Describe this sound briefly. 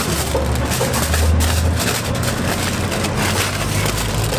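Aluminium foil crinkling and crackling as a hamburger is wrapped in it.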